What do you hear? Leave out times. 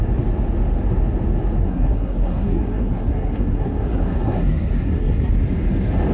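Steady low rumble of city traffic and road noise.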